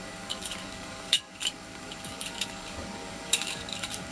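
Scattered light clicks and taps of hands fitting a homemade toy car together: chopstick axles through a bottle, with cut-out circle wheels being put on them. The sharpest click comes just over a second in, with a few more near the end.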